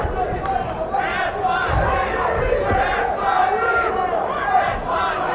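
Arena crowd shouting, many voices overlapping at a steady level.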